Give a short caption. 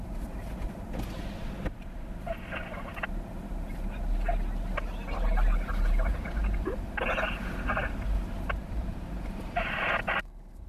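Cabin noise of a Chevrolet Tahoe on the move: a steady low engine and road rumble with scattered light ticks and rattles.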